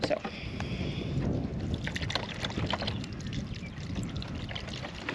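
Chicken broth pouring in a thin stream from a carton into a crock pot, over a steady low rumble of gusty wind on the microphone.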